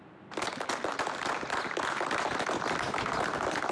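A group of people applauding, the clapping starting suddenly about half a second in and keeping on steadily.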